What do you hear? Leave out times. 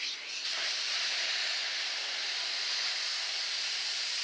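A car-wash high-pressure wand spraying water onto a car seatbelt and door.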